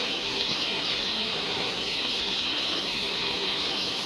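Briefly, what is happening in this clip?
Large band sawmill running, its blade cutting through trembesi (rain tree) timber with a steady, loud hiss of sawing.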